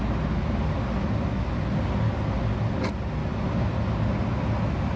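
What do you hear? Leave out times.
Steady, loud drone of running air-conditioning machinery, heaviest in the deep bass.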